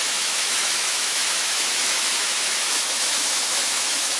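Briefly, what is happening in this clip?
Sherman Falls, a high curtain waterfall on Ancaster Creek: a steady rush of falling and flowing water.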